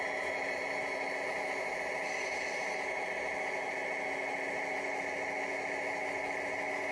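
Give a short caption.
Radio-controlled Mercedes Actros II model truck giving a steady, engine-like drone from its onboard sound system.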